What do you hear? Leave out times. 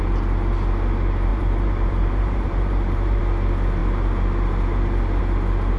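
NJ Transit Comet V commuter train standing still and idling: a steady, loud, deep hum with a fixed tone over it, unchanging throughout.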